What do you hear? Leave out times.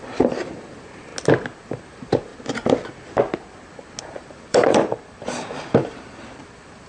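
Irregular clicks, knocks and scrapes of hard plastic as a GoPro Hero3+'s clear waterproof housing and its mount are handled and worked off the stand on top of the retail box.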